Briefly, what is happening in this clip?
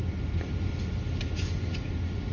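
A steady low hum of background room noise, with a few faint crinkles and ticks of a paper sticker being peeled from its backing sheet.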